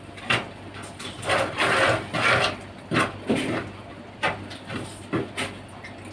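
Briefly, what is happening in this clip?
Dough being mixed by hand in an enamel bowl as liquid is poured from a metal ladle into the flour: irregular soft scrapes and knocks, a dozen or so short ones.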